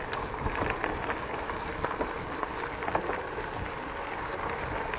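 Mountain bike tyres rolling over a gravel track: a steady crunching noise with many small ticks of grit and low rumble.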